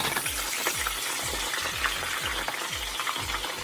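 Pork belly chunks deep-frying in a stainless steel stockpot of hot oil: steady sizzling with sharp crackles and pops, the loudest right at the start.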